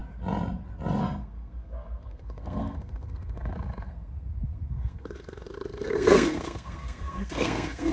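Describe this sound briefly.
Jaguar roaring: a series of short, coarse grunts given one after another.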